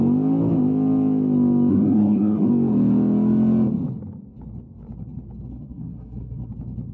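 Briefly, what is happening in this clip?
Carbureted Chevy small-block V8 idling, heard from inside the truck's cab.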